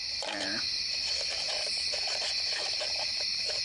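A steady, high-pitched chorus of crickets and other night insects. A short vocal sound comes about half a second in, with faint clicks and rustles of small objects being handled.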